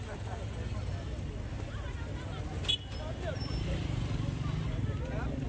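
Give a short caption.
Street noise.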